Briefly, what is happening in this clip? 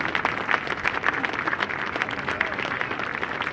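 Crowd applause: a dense, even patter of many hands clapping.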